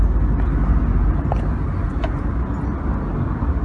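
Steady low background rumble with a couple of faint ticks.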